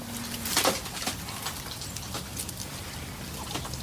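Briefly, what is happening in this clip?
Rainwater dripping and pattering in scattered faint drips after rain.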